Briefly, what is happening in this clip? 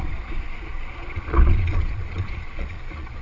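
Choppy water slapping against the bow of a racing double scull under way.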